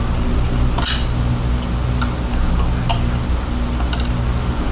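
Small metal clicks of a hex driver working the mounting screws of a drone drop mechanism as they are tightened down. There is one sharp click about a second in, then a few faint ticks about a second apart.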